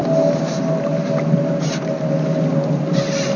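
Light splashing and dripping of water as a bream is drawn into a landing net and lifted from the river, in three brief soft bursts over a faint steady hum.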